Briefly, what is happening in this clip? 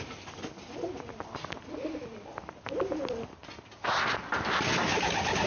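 Doves cooing low at intervals, between bursts of rustling and scattered sharp clicks.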